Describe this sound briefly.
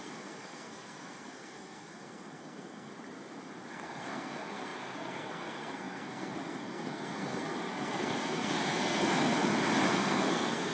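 Ocean surf breaking against shoreline rocks and washing back: a steady wash that swells into four louder surges.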